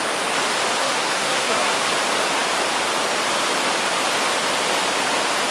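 Whitewater rapids of a swollen river rushing over boulders: a steady, unbroken rush of churning water.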